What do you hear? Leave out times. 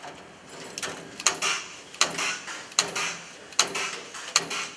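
Handheld RIVCLINCH 0404 IP V3 clinching tool pressing joints into galvanized sheet-metal duct flanges in quick succession.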